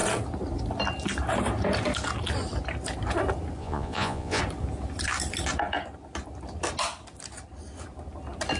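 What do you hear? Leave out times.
Close-up eating sounds: a woman chewing and slurping instant ramyeon noodles and broth, with a spoon and chopsticks clicking against the bowl and plate at irregular moments.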